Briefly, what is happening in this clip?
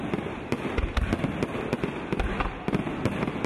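Fireworks display.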